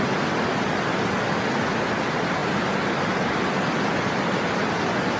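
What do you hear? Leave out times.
Waterfall rushing steadily: an even, unbroken wash of falling water that doesn't change.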